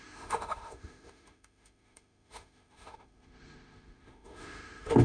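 Handling of a small 3D-printed plastic case as the display is pressed onto its header pins. There is a soft rattle about half a second in and a few faint clicks, then a louder plastic knock near the end.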